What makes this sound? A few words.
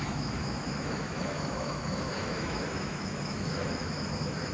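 insect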